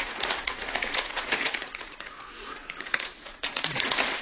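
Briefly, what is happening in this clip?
Plastic snack bag crinkling as it is handled and turned over in the hands: a dense run of crackles and rustles.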